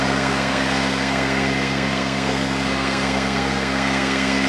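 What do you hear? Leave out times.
Steady mechanical hum made of several fixed low tones, with a thin high whine above it, as from a running engine or motor.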